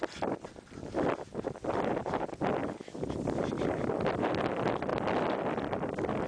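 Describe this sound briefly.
Running footsteps crunching in snow, with wind buffeting the microphone.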